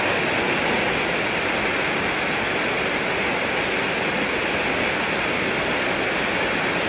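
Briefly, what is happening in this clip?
Floodwater pouring over a rocky waterfall in full spate.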